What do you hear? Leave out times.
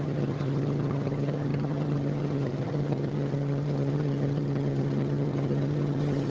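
Two Rolls-Royce Merlin V12 aero engines running with their propellers turning, a loud, steady, deep engine drone.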